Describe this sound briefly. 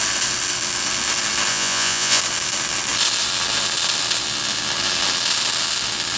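MIG welder arc crackling and hissing steadily as a bead is run along the seams of a steel C gusset on a forged axle C knuckle.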